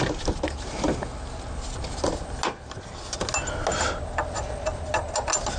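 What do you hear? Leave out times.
Scattered light clicks and knocks of metal and hard plastic as a bolt is worked into alignment through a new engine mount bracket and the plastic coolant overflow reservoir is pushed aside by hand.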